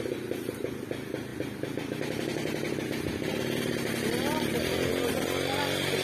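Chainsaw engine idling with a quick, even pulse. Voices calling out join it from about four seconds in.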